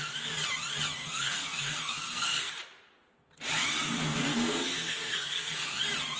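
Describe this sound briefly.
A corded electric drill with a long twist bit boring into the wooden edge of a door, drilling a row of holes to cut the lock pocket.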